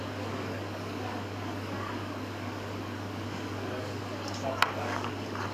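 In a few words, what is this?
bait wrapping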